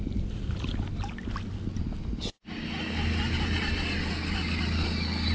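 Water sloshing and the handling of a fish in a landing net, with small clicks. Then, after an abrupt cut, a steady low engine hum over a broad hiss of wind and water.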